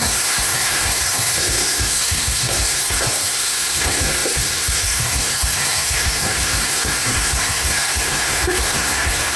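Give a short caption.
Browned meat, tomato and peppers sizzling steadily in a large aluminium stew pot as a glass of wine is poured in and stirred with a spoon, the hot liquid hissing into steam.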